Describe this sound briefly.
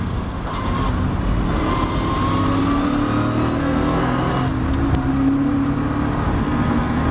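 Triumph TR7 race car's engine heard from the cockpit at racing speed, its note climbing under acceleration and dropping back several times at gear changes and lifts, over constant wind and road rush.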